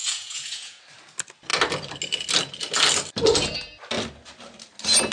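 Door lock and handle rattling and clacking in a string of short bursts as a door is opened.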